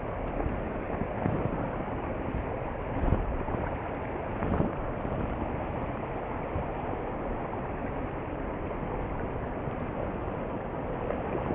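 Shallow mountain stream running over stones, a steady rush of water, with one sharp knock near the end.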